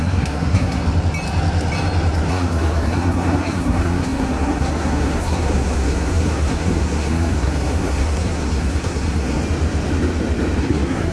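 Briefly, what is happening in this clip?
Diesel-hauled CSX freight train approaching and passing.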